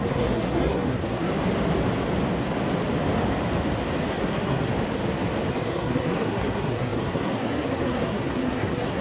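JR Central 313 series electric train standing at a station platform, giving off a steady hum and hiss from its running auxiliary equipment, with a faint high whine over it.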